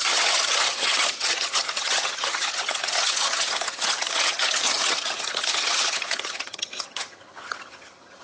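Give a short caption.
McDonald's paper burger wrapper crinkling as it is unfolded from around a burger.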